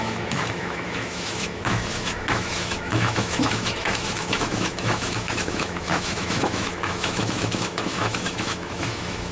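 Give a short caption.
Hand kneading a moist, crumbly bulgur and mashed-potato köfte mixture in a dimpled metal tray: faint squishing and crumbling with many light, irregular clicks.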